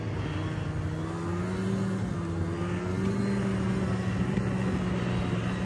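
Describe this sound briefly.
Snowmobile engine running under way, heard from the rider's seat, its pitch rising and falling with the throttle over track and snow noise.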